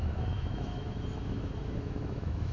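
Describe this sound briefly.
Road traffic with motor vehicle engines running: a loud, steady low hum under a haze of street noise.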